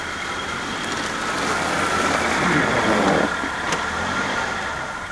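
Small hatchback car's engine running as it drives slowly over snow, growing louder to a peak about three seconds in, then easing off.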